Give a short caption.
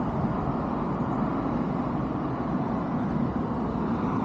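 Road traffic.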